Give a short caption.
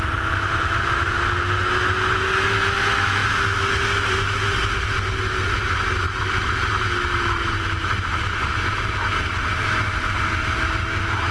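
Middleweight superbike race motorcycle's engine heard from onboard at racing speed under a constant rush of wind. The engine note climbs and drops several times as the rider goes on and off the throttle through corners and straights.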